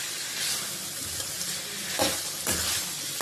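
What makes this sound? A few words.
frying food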